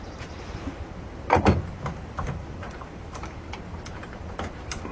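Small clicks and taps of a screwdriver and a wire end working a plastic screw terminal on a solar charge controller, with two louder clicks about one and a half seconds in.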